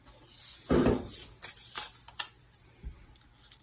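A plastic glue bottle set down on a desk with a knock about a second in, amid the rustle of paper petals being handled and pressed onto a paper sheet, with a few light taps and a softer knock near the end.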